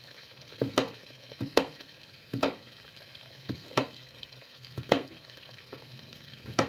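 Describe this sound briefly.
Kitchen knife slicing a green bell pepper on a plastic cutting board.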